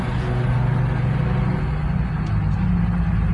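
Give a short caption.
Road traffic passing on a multi-lane street: cars and trucks going by.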